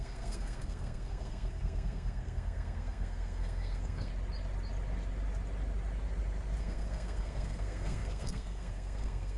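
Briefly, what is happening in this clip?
Safari jeep engine running with a steady low rumble, heard from inside the open cab as it drives along a dirt track, with scattered knocks and rattles.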